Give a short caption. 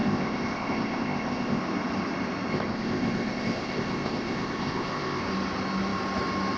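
Vande Bharat Express electric trainset rolling past on its arrival.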